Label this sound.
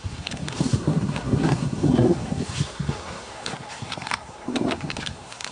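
horse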